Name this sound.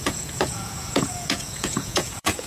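digging tool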